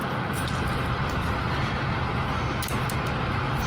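Low steady room hum with a few faint clicks about three seconds in, from a night-vision monocular and its mount being handled on a workbench.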